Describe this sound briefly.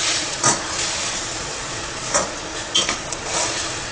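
Chicken pieces with ginger-garlic paste sizzling in oil in a stainless steel pan while a perforated metal spoon stirs them, scraping and clinking against the pan in irregular strokes.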